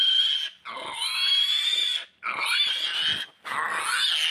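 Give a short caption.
A pig squealing over and over.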